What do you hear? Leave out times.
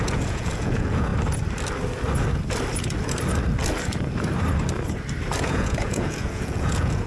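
Mountain bike (a Giant Reign) being ridden fast down a dirt trail: a constant low rumble of wind on the microphone and tyres on dirt, with the frame and drivetrain rattling and clattering over the bumps.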